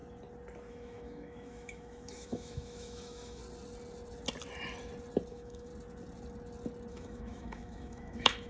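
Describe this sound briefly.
Plastic spoon scraping and scooping powdered cornstarch in a plastic tub, with the crunching chew of the cornstarch, heard as scattered clicks and crunches over a steady low hum.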